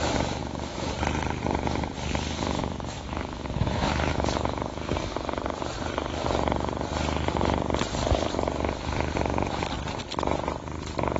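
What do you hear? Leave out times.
Feral kitten purring steadily while being brushed, with repeated scratchy strokes of the brush through its fur close to the microphone.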